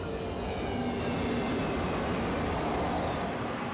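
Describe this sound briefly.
A passenger train rushing past along a station platform.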